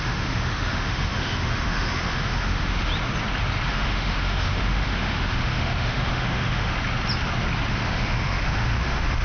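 Outdoor garden ambience: a steady low rumble of wind on the microphone under an even hiss, with a few faint short bird chirps.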